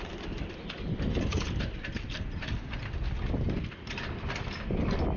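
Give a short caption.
Scraper blade scraping at the wooden frame of a deck hatch opening, with irregular rubbing and scraping as old material is worked loose.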